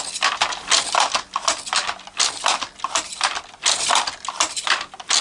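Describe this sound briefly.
Wooden handloom clacking steadily as it weaves.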